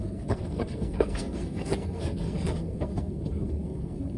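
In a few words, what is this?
bedding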